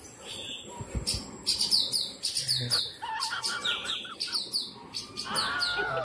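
Small birds chirping in a quick run of short, high notes, each sliding down in pitch, several a second.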